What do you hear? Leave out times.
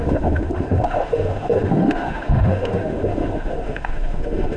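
Muffled underwater water movement and bubbling, with a few louder gurgling surges.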